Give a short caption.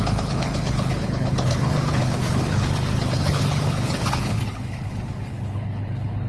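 A heavy vehicle's engine running steadily.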